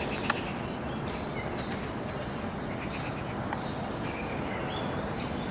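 Outdoor ambience by the water: a steady low background noise with faint, short bird chirps and a few sharp clicks.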